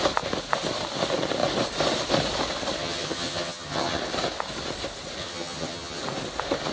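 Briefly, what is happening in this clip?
Snowboard sliding over snow.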